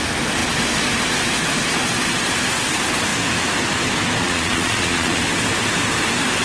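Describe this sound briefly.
Heavy diesel trucks driving past on a rain-soaked road: a steady hiss of tyres through water and falling rain, with a low engine rumble that swells and fades as each truck goes by.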